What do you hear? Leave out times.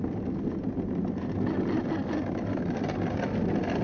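Gravity-powered downhill kart rolling fast down a concrete track.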